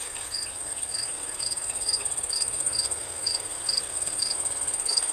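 Insects in the grass: a steady high-pitched trill, with a cricket chirping about twice a second.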